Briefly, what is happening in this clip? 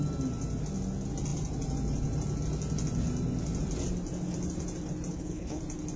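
Bus engine heard from inside the saloon, idling steadily.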